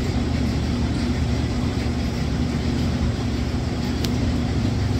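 Room tone: a steady low hum with a faint hiss, and one faint click about four seconds in.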